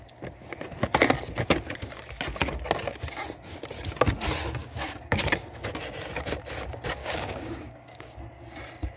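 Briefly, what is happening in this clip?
Gauge packaging being opened by hand: irregular crinkling, tearing and rustling of wrapping and box.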